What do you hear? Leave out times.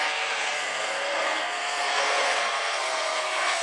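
450-size electric RC helicopter in flight: a steady whine from the motor and drivetrain over the swish of the rotor blades. The pitch rises and falls as it manoeuvres.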